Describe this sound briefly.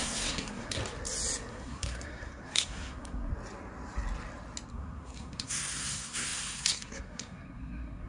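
Aerosol spray paint can hissing in a string of short bursts with pauses between, as it sprays a metal watch and bracelet.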